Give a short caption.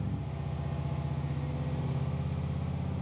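Turbocharged 5.3L Vortec V8 running steadily in gear on a chassis dyno.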